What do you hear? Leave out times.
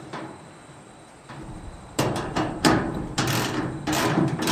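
Steel pipes knocking and clattering against each other and a steel toolbox as a pipe frame is handled and clamped together.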